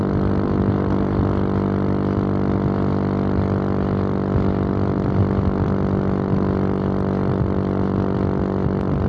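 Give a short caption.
2021 Husqvarna 701 Supermoto's single-cylinder engine running at a steady highway cruise through its Wings aftermarket exhaust.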